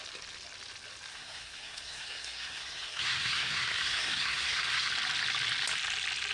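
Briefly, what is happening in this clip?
Skewered whole shrimp deep-frying in hot oil in a wok: a steady sizzle with scattered sharp pops.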